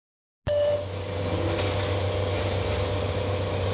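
Steady background noise of building and demolition machinery, a low hum with a constant mid-pitched tone over an even rumble, starting abruptly just under a second in.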